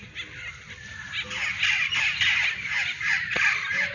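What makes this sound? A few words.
bird flock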